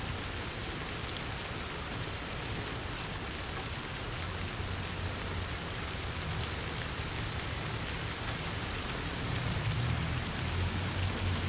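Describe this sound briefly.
Steady rain falling.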